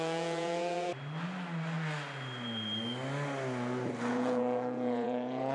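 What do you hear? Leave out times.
Suzuki Swift rally car's engine revving hard on a special stage, its pitch climbing through each gear and dropping at each shift or lift, over several short passes cut together with abrupt breaks between them.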